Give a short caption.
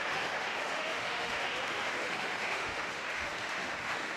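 A large crowd of students applauding steadily, a dense continuous clapping that doesn't let up.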